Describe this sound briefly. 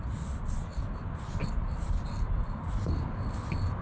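Aerosol spray paint can hissing in a quick series of short bursts, some longer, as lines are sprayed onto a wall. Two sharp clicks break in, and a low rumble runs underneath.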